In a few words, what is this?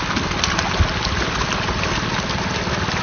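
flowing water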